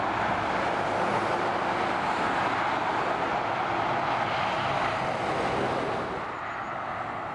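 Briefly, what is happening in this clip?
Motorway traffic passing close by: lorries and cars going by one after another, their tyre and engine noise swelling and fading several times.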